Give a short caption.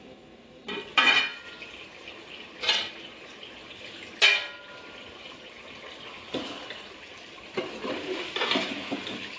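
A steel ladle scrapes and clinks against an aluminium pot while a potato and eggplant curry is stirred and sizzles in it.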